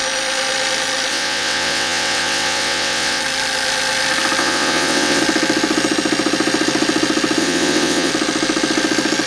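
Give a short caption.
Homemade CNC mill with a single-insert face-milling cutter cutting a metal T-slot nut blank: a steady whine from the X2 mini mill spindle motor under a hissing, ringing cutting noise.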